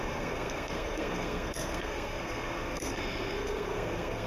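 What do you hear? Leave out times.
Steady indoor background noise with about five faint, sharp clicks at irregular intervals.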